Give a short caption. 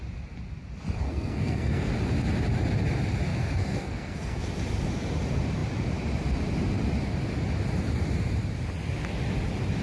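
Wind rumbling on the microphone over the steady wash of small waves breaking on the shore.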